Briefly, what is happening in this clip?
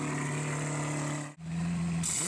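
Supercar engines, among them a Lamborghini Aventador's V12 and a Ferrari 458 Italia's V8, revving and accelerating away in several short clips cut together.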